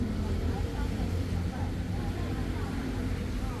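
Restaurant room noise: a steady low rumble and hiss, with faint voices in the background.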